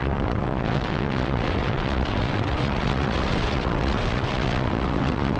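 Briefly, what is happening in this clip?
Steady wind rush on the microphone of a motorcycle riding at speed, with the bike's running and road noise beneath it.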